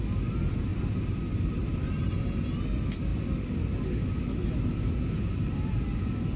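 Steady cabin roar of a jet airliner climbing after takeoff, heard inside the cabin: engine and airflow noise heaviest in the low end, with a faint steady whine. A single sharp click about three seconds in.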